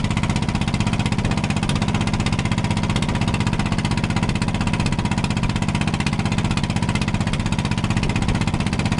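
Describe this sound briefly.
A small boat's engine running steadily at constant speed, with no change in pitch or level.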